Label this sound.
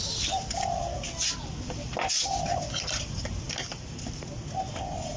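bird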